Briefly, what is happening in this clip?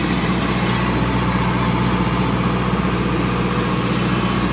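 Heavy diesel machinery.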